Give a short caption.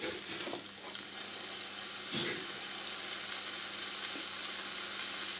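Steady, faint sizzling of a bacon and goat's cheese panini cooking in an electric waffle maker with its lid pressed down, with a few faint knocks and creaks.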